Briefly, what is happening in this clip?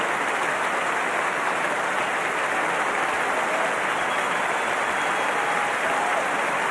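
A large audience in a big concert hall applauding steadily, a sustained ovation that keeps up at an even level throughout.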